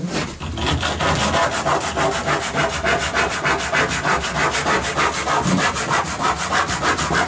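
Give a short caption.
Hand saw cutting through a split cedar ski blank in quick, regular strokes.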